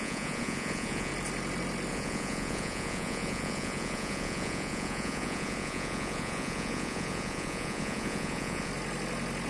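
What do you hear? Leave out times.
JCB backhoe loader's diesel engine running steadily, a low even drone with no change in pace.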